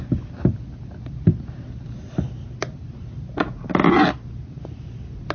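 Metal dental pick picking at and lifting cut iron-on vinyl from its backing sheet: scattered light ticks and scratches, with one short, louder scraping rustle about three and a half seconds in.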